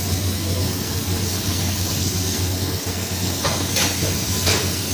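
Potato fries deep-frying in hot oil in a wok, sizzling steadily as a wire-mesh skimmer stirs them. Near the end the skimmer clinks sharply against the pan three times, the middle clink the loudest.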